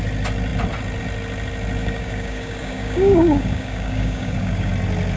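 An engine idling steadily. A short wavering pitched sound rises over it about three seconds in.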